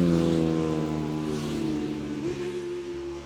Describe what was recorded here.
Cock o' the North Road Races ... Oliver's Mount ... Ultra lightweight / Lightweight motorbike practice ...